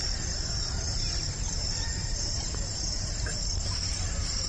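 Insects chirring in a steady, high, unbroken drone over a low background rumble.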